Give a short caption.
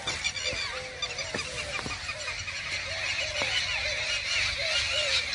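Many birds calling together in a dense, high twittering chorus.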